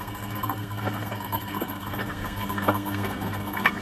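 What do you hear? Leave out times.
Front-loading washing machine drum turning a wet wash load.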